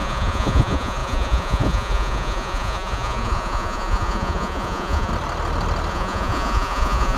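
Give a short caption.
John Deere 4850 tractor's turbocharged six-cylinder diesel engine running steadily.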